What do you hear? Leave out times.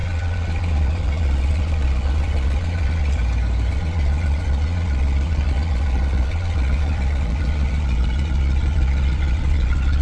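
Buick 455 V8 in a 1955 Buick Super running steadily while the car is driven, heard close from the driver's seat.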